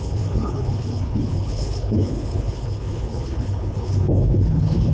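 Marker pen writing on a whiteboard: faint, short scratching strokes as words are written, over a low steady room hum.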